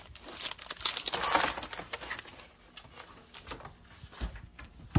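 Rustling and clicking as a cat climbs through a pantry shelf among cans and a bag, with a single thump near the end.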